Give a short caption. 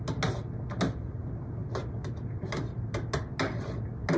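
Kitchen tongs clicking and tapping against a baking sheet in light, irregular strikes while cubed sweet potato and diced onion are tossed in olive oil.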